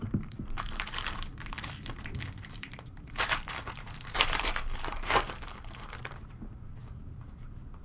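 A foil trading-card pack of 2013-14 Contenders Hockey being torn open and its wrapper crinkled. The crackling begins about half a second in, comes in three louder tears around the middle, and dies down near the end.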